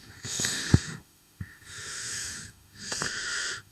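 A person breathing close to the microphone: three noisy breaths about a second apart, with a sharp click about a second in.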